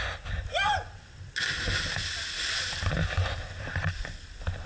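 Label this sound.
splash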